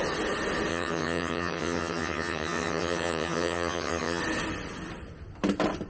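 Handheld hair dryer blowing steadily, then dying away about four and a half seconds in. Shortly after, a brief loud thump.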